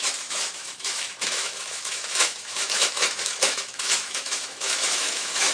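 Thin clear plastic bag crinkling as it is handled and pulled open to take out a cloth nappy: a dense, irregular run of sharp crackles.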